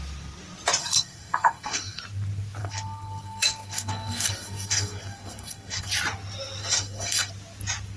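Metal spoon and silicone spatula scraping and tapping against glass mixing bowls as flour is added to a creamed butter-and-egg mixture and folded in: scattered soft scrapes and clicks, one sharper tap about three seconds in. A faint low steady hum sets in about two seconds in.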